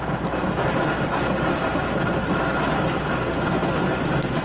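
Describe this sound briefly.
Pickup truck with a snowplow blade driving forward while pushing snow, heard from inside the cab.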